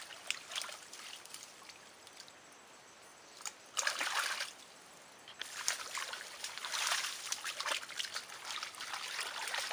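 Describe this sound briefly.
Hands and feet sloshing and splashing in shallow muddy water, in irregular bursts with short quieter gaps between them.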